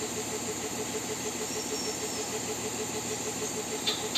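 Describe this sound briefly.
An engine running steadily at idle, with a fast, even pulse and a low hum throughout.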